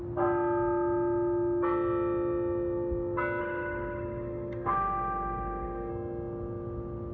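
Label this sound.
church bell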